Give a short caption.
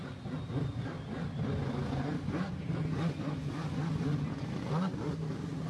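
Stand-up jet ski engine running hard and revving up and down as it is thrown around in a swimming pool.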